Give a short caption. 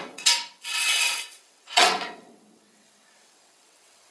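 Steel jack stands clanking.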